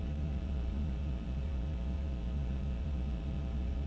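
Steady electrical mains hum, low and buzzy, with a long row of evenly spaced overtones.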